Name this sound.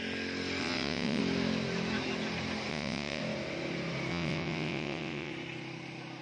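tractor engine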